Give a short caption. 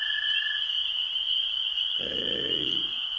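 Night chorus of frogs and insects: a continuous high-pitched trilling of rapid repeated chirps.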